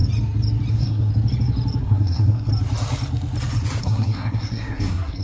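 An engine running steadily at idle, a low even pulsing hum, with crickets chirping faintly and a brief rustle about two and a half seconds in.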